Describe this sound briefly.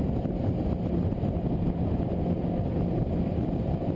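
Sport motorcycle cruising at steady motorway speed, heard from its onboard camera: a constant engine note held at even revs under loud, steady wind and road rush.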